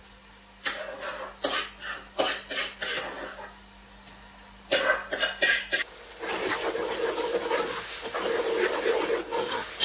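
A spoon scraping blended pepper out of a metal pot into a frying pot, with several separate scrapes and knocks on the metal. About six seconds in, a steady, louder sizzle as the pepper fries with onions in oil and is stirred.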